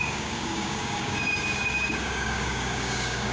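A lorry's brakes squealing in short high-pitched squeals three times while it brakes downhill, over the low steady hum of its engine, which grows louder about halfway through.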